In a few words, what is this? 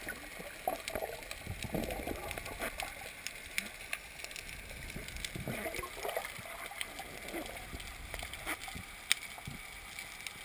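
water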